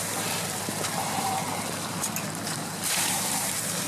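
Torch flames and burning leaf litter, wet from a bucket of water, give a steady hiss, with two short sharp crackles about two and three seconds in.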